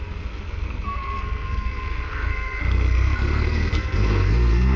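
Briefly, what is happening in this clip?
Porsche 914's 1911 cc Volkswagen Type 4 air-cooled flat-four, just after a cold start, running at low revs as the car pulls away.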